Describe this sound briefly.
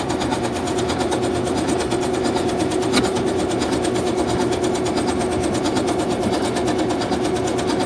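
Janome Skyline S6 sewing machine running steadily, sewing a blind hem stitch with a fast, even beat of needle strokes.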